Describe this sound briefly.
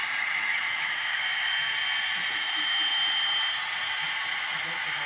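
HO-scale model train, Union Pacific DDA40X diesels hauling a long string of hopper cars, running steadily around a layout helix: a continuous whir of metal wheels on rail and small motors, with indistinct voices in the background.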